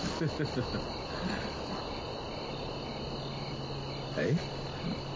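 Crickets chirping steadily as night ambience, with a few short bursts of men's laughter about half a second in and one short, low falling vocal sound about four and a half seconds in.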